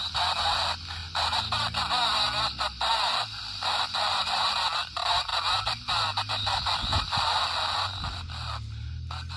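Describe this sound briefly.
Static hiss from a RadioShack handheld CB radio's speaker, tuned to channel 34, with no clear station coming through. The noise breaks off in many brief gaps. It is the channel he found had the least noise.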